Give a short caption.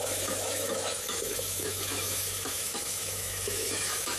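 Chopped onion, chillies and spices frying in oil in an aluminium pot, with a metal ladle clicking and scraping against the pot as it stirs.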